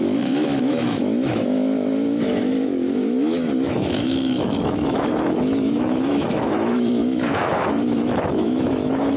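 GasGas dirt bike engine running on a trail ride. The engine note rises and falls constantly as the throttle is opened and closed, with a short rush of noise about seven and a half seconds in.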